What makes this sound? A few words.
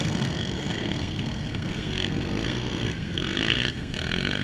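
ATV engine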